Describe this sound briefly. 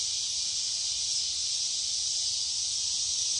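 Loud chorus of summer insects, one steady high-pitched buzz that does not change, with a low rumble underneath.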